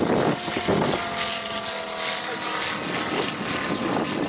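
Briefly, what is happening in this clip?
A 250cc Moki five-cylinder radial engine in a large-scale RC P-47 runs in flight, turning a four-bladed propeller.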